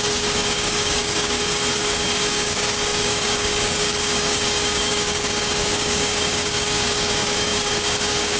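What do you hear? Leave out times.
Steady static hiss with a faint constant hum and a thin high whine on a light aircraft's intercom/radio audio feed while no one is transmitting.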